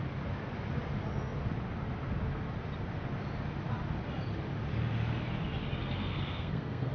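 Steady low outdoor background rumble, even throughout with no distinct events.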